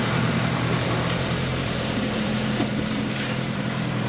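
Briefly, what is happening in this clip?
Diesel engine of a loaded light dump truck working under load as it pushes its rear wheels through a deep muddy rut, running steadily at high revs.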